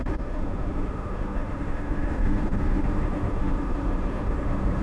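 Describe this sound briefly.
Snowmobile engine running steadily at trail speed, its pitch rising and falling a little with the throttle, over a constant low rumble.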